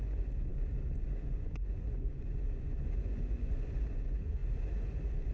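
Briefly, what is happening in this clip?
Steady in-cabin rumble of a Suzuki S-Presso driving through heavy rain: engine and tyres on a wet road, with the hiss of rain on the car.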